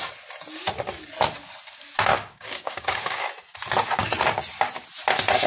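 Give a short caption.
Coarse salt scrubbed by hand over a greasy kitchen range hood, a gritty scraping in quick repeated strokes.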